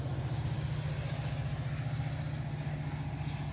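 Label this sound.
diesel locomotive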